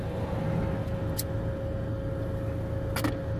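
Steady engine hum heard inside the cab of a commercial vehicle standing with its engine running, with a faint steady whine and two short clicks, one about one and a half seconds in and one near the end.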